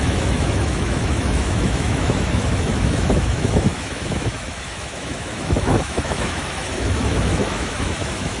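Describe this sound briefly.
Category 5 hurricane winds howling past a hotel building, a dense, unbroken roar that surges in strong gusts and buffets the phone's microphone.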